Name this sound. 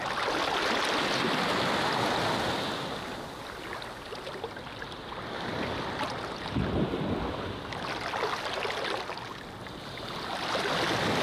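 ocean waves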